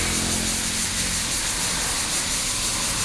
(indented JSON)
{
  "title": "Daye Rd., Beitou Dist. - Sitting on the roadside",
  "date": "2014-07-09 18:14:00",
  "description": "Sitting on the roadside, Hot weather, Cicadas sound, Traffic Sound",
  "latitude": "25.14",
  "longitude": "121.50",
  "altitude": "11",
  "timezone": "Asia/Taipei"
}